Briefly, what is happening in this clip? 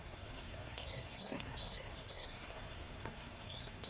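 Red canary chick giving thin, very high chirps in quick runs of two to five, with short pauses between runs: the begging calls of a nestling being hand-fed.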